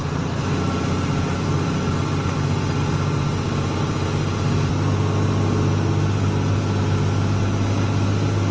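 Heavy truck's diesel engine running steadily as it drives, heard from inside the cab with road noise, a low drone that grows stronger about halfway through.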